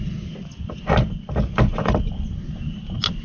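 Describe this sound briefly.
Metal kitchen tongs clicking and clacking several times as sausages are set into buns on an enamel plate, over a steady high-pitched trill and a low background rumble.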